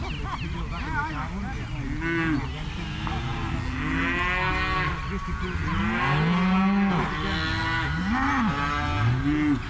Sledmere - Playing bowls with a cow chorus ...
Playing bowls with a cow chorus ... bowls rink is in a field with a large herd of cattle ... open lavalier mics clipped to sandwich box ... bird calls ... jackdaw ... house martins ... pied wagtail ... traffic noise ...